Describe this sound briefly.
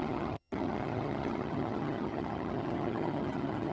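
Steady rushing roar of a river's white water heard from high above the gorge.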